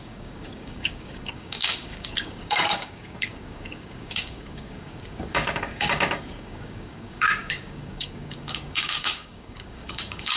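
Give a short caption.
Snow crab leg shells cracking and snapping as they are broken apart by hand: irregular sharp cracks, some single and some in quick clusters.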